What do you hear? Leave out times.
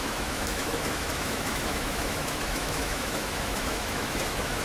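Steady rain falling and spattering on surfaces, an even hiss of drops with a few sharper ticks.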